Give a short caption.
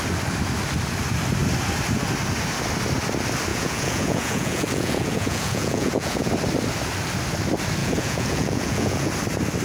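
Steady, loud rushing of wind buffeting the microphone, with no clear events in it.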